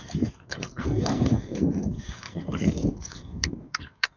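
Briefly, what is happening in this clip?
A horse's hooves crunching and knocking on gravel as it shifts and circles, a string of irregular steps and clicks.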